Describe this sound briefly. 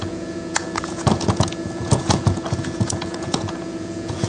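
Handling noise: a string of irregular light clicks and knocks as the camera is moved about and a hand reaches over a foam incubator, over a steady electrical hum.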